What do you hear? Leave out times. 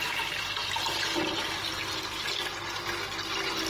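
Milk pouring in a steady stream into a metal cooking pot as it fills.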